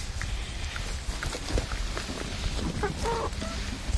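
Marans chickens clucking softly, with scattered short clucks and a clearer call a little after three seconds in.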